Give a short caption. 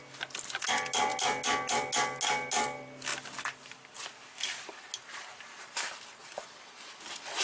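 Rapid metal-on-metal blows knocking a new dust cap onto a VW Mk2 GTI rear wheel hub, each blow ringing.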